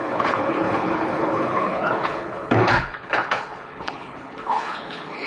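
A door shutting with a sharp thump about three seconds in, followed by a couple of lighter clicks, over a steady low hum.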